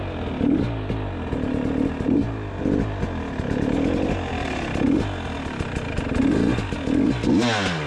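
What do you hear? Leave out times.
GasGas EX 300's two-stroke single-cylinder engine revved in repeated short throttle bursts, its pitch dropping after each.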